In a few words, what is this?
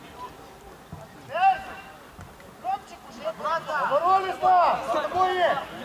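players shouting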